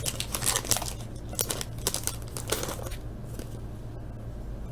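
Trading-card pack wrapper crinkling as it is torn open and the cards slid out, a run of crackly bursts that thin out and stop about three seconds in.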